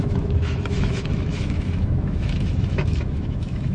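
Steady low rumble of a car heard from inside the cabin, with a faint hum, light crinkles of a paper food bag and a few small clicks.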